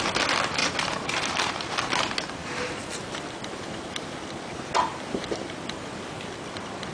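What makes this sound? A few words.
bag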